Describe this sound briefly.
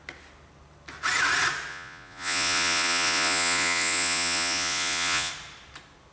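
Cordless drill boring holes into a furniture front panel through the sleeves of a drilling jig. It runs in three bursts.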